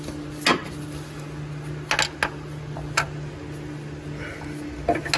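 Scattered sharp metal clicks and clinks of a ratchet and 10 mm socket snugging up bolts on a transmission-mounted neutral safety switch, the loudest about half a second in and a quick cluster near the end, over a steady low hum.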